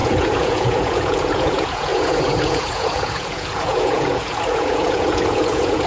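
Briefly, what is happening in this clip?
Small, shallow stream trickling steadily over stones.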